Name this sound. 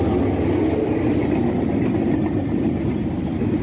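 freight train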